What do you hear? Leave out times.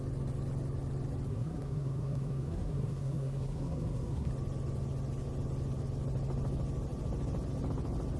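Helicopter heard from inside its cabin: a steady engine and rotor drone, a constant low hum with a few held higher tones, unchanging throughout.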